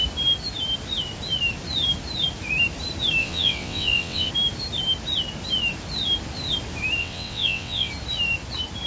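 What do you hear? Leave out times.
Caged songbird singing without a break: a rapid run of short, sharp, high-pitched notes that slur downward, repeated in quick phrases.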